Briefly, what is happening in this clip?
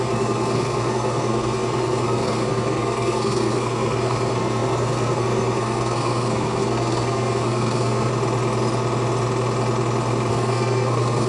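Film projector running: a steady mechanical whirr with a constant low hum and a faint regular clatter, unchanging throughout.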